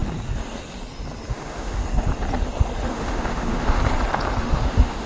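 Mountain bike rolling over a dirt and rock trail: tyre crunch with scattered clicks and knocks over a low, uneven rumble.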